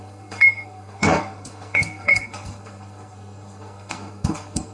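Pestle bashing nuts in a heavy white mortar: sharp knocks, each with a short ringing ping, four strong strikes in the first two and a half seconds, then a few lighter taps near the end.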